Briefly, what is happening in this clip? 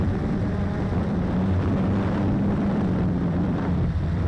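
Multirotor drone's electric motors and propellers whirring steadily, picked up loud by its own onboard camera, the pitch shifting a little as it manoeuvres.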